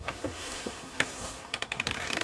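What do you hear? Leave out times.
Clicks and a quick rattle from a truck camper's screen door handle and latch as the door is opened.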